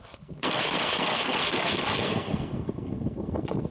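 Mossberg 930 semi-automatic 12-gauge shotgun fired rapidly until its extended magazine is empty: a fast string of shots, about five a second, lasting about a second and a half, then the echo dies away. One more sharp knock comes near the end.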